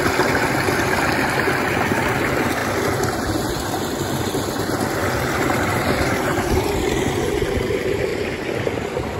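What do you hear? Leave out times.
A small rocky woodland brook flowing over and between boulders, a steady rush of water.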